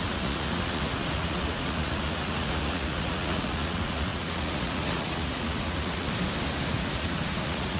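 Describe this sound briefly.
Waterfall heard close to its foot: a loud, steady rush of falling water pounding into the pool, unchanging throughout.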